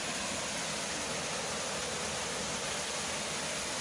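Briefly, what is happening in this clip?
Small waterfall pouring into a pool: a steady, even rush of falling water.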